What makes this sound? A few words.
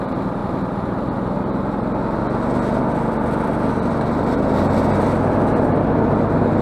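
snowmobile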